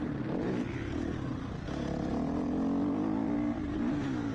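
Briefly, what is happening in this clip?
KTM 350 SX-F motocross bike's single-cylinder four-stroke engine being ridden hard.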